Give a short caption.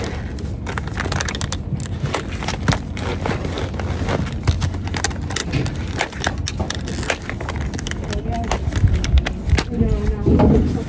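Plastic alpine ski boot being buckled: a long irregular series of sharp clicks and snaps from the metal bail buckles ratcheting into their ladders and the stiff plastic shell being clamped shut, about a dozen louder ones standing out.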